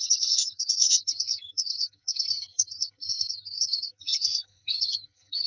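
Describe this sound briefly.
Common myna nestlings begging for food with rapid, high-pitched chirping that goes on almost without pause.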